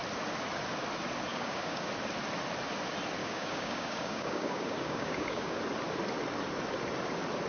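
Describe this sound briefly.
Shallow river running steadily over rocks: a continuous rushing of water.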